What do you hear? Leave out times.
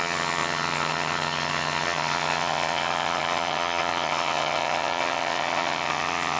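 Yanmar 2TNV70 two-cylinder diesel engine in a Bolens 1886 garden tractor, running steadily.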